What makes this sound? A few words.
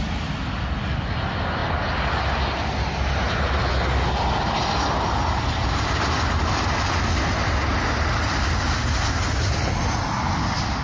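jet airliner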